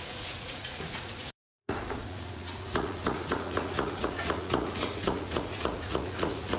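Fish fillets sizzling in a cast-iron grill pan over a gas flame. This breaks off in a moment of silence, and then a knife slices through a red onion onto a cutting board in quick regular taps, about four a second, over a steady low hum.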